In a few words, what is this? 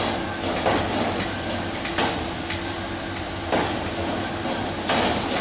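construction machinery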